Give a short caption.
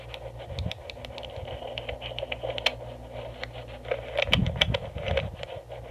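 A lock pick working inside an EVVA MCS magnetic rotor lock under tension, amplified by a contact microphone: a dense run of small metallic clicks and scrapes as the rotors are probed. A few dull thumps come through, and a steady low hum sits underneath.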